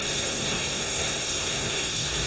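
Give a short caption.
Compressed-air paint spray gun hissing steadily as it sprays.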